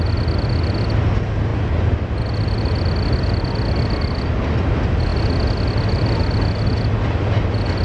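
A long freight train rumbling steadily as it crosses a steel truss bridge, with a cricket trilling over it in high-pitched runs of about two seconds broken by short pauses.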